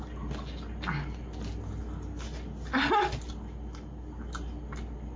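A woman makes a short wordless vocal sound about two and a half seconds in, the loudest thing here, and a fainter one about half a second in. Small scattered clicks of eating and handling food run between them.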